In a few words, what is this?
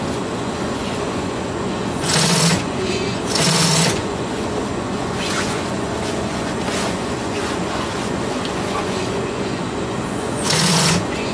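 sewing machine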